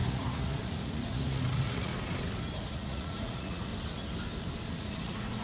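Freight cars of a Norfolk Southern train, steel coil cars and bulkhead flatcars, rolling past. Their steel wheels on the rails make a steady rumble.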